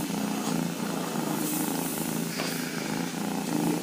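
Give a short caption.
A kitten purring softly and steadily.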